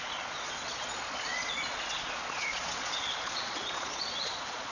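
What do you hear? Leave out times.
Birds singing and chirping over the steady rush of flowing river water.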